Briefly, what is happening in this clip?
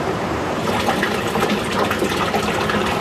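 Steady running and trickling hot-spring water, its tone changing abruptly several times as the scene cuts.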